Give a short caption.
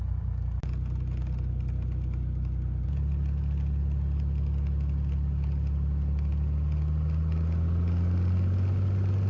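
Small propeller plane's piston engine starting up, heard from inside the cabin.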